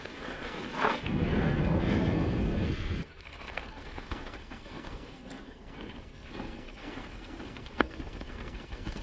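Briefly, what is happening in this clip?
Mountain bike riding down a dirt singletrack, heard from a chin-mounted action camera: tyres rolling over the trail, the bike rattling with scattered knocks, and wind rushing over the microphone.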